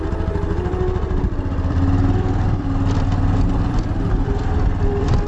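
Motorcycle engine running at low speed on a rough dirt trail, pulling a little harder from about one and a half seconds in.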